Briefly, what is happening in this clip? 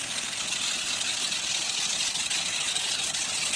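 Ramunition monster truck's engine running loudly and steadily as the truck moves slowly.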